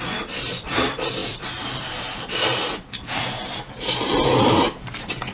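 A person slurping instant noodles: a series of short, hissing slurps, the longest one near the end.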